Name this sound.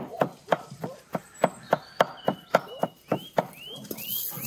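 cleaver chopping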